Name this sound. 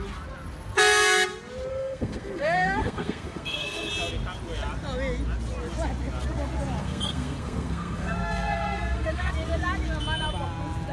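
car horn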